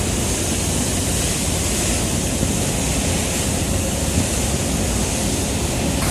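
Heavy diesel truck idling with a low rumble under a steady hiss that cuts off about five and a half seconds in, as the engine builds up air pressure for the brakes.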